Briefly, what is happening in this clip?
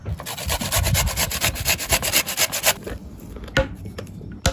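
A carrot scraped against a flat metal hand grater in rapid, rhythmic rasping strokes.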